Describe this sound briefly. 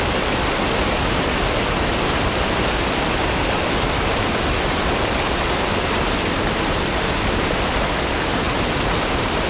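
Steady waterfall noise: an even rushing hiss spread from deep to very high, unchanging in level.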